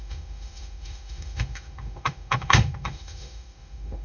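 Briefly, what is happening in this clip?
A 2011 Hyundai Sonata's plastic clock spring being fitted onto the steering column: light clicking and rattling of plastic parts.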